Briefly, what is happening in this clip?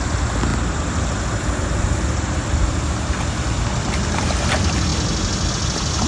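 A steady low rumble, with faint scattered splashes from a large hooked fish thrashing at the water's surface.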